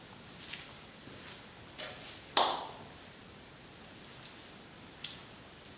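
Footsteps walking away, a few short scuffs spaced under a second apart, with one louder knock about halfway through.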